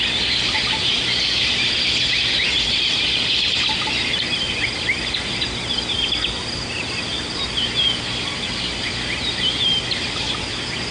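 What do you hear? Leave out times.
Several birds chirping and calling in short, overlapping notes.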